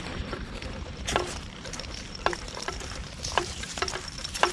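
Walking footsteps on a leaf-strewn asphalt path, a sharp crackling tap roughly every half second to second, over a low rumble of wind and handling on the microphone. A faint steady high whine runs underneath.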